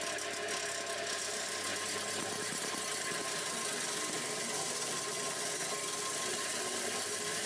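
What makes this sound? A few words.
belt sander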